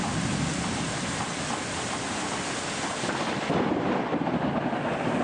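Heavy thunderstorm rain pouring steadily. About three and a half seconds in, a louder, rougher rumble of thunder comes in over the rain.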